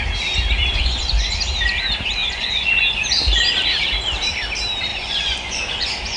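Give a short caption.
Morning chorus of many songbirds singing and chirping at once, overlapping trills and whistled notes throughout, over irregular low thumps and rumbles.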